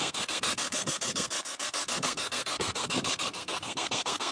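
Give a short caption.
Spirit box sweeping through radio frequencies.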